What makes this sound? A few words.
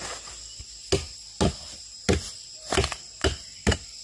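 chopping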